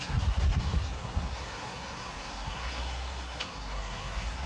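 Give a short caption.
Wind buffeting the microphone in irregular low gusts.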